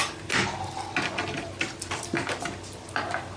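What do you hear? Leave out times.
Control knobs and parts of a stereo mixing amplifier being handled and removed by hand: a run of small, irregular clicks and taps on plastic and metal, with a couple of sharper knocks.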